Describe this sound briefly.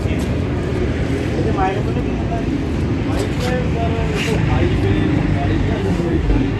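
Indistinct background voices over a steady low mechanical hum, with short bursts of speech now and then.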